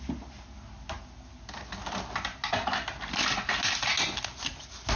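Handling noise on a phone: irregular light taps, clicks and rubbing as fingers and a soft object brush against the phone, starting about halfway through.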